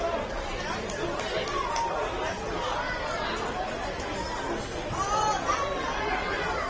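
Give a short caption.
Scattered voices carrying across a small soccer stadium during play: shouts from the pitch and touchline and chatter from spectators.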